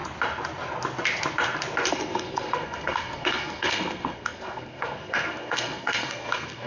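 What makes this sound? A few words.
spatula stirring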